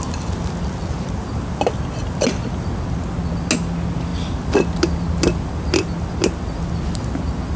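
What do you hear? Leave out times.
Metal camp cookware clinking and knocking as a small kettle and lid are handled and set on a small camp stove.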